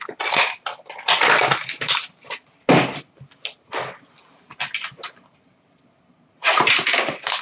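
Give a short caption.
Hands handling cardboard trading card boxes and packs on a glass display counter.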